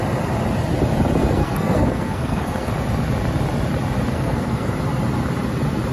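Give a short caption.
Steady mechanical hum with a fan-like rush and low droning tones from running machinery, the refrigerator's compressor being off.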